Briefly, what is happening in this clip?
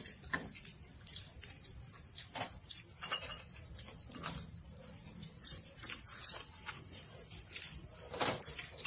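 A high, steady insect trill in the background, with scattered light clicks and taps of chopsticks and spoons against bowls and a glass table during a meal.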